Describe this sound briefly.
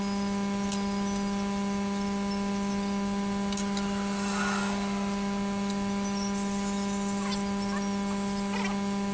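Steady electrical mains hum with higher overtones, with a few faint light clicks and taps here and there.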